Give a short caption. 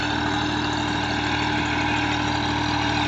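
Massey Ferguson 260 tractor's diesel engine running steadily under load while pulling a disc harrow.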